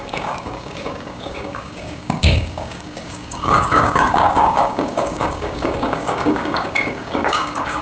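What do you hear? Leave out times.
Close-miked chewing of chalk.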